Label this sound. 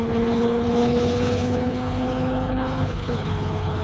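car engine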